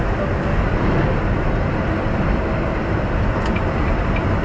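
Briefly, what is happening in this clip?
Semi-truck cab noise at highway speed: a steady low engine and road rumble.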